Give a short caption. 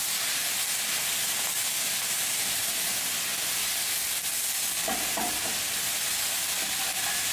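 A few light knocks.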